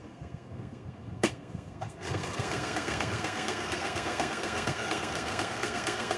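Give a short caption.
Acme 565 oscillating-hook domestic sewing machine stitching.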